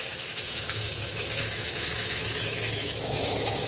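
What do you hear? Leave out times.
MIG welding arc running a core wire at full output.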